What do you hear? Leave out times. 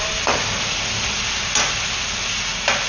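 Onions and spice powder sizzling in hot oil in a metal kadai.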